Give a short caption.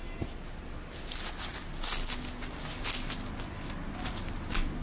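Flaky msemen (Moroccan laminated flatbread) being torn and pulled apart by hand, its crisp layers crackling and rustling faintly.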